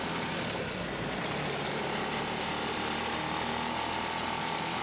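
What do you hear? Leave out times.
Engine of an off-road ATV buggy running steadily as it drives along a rough dirt road, with a steady whine in the engine note.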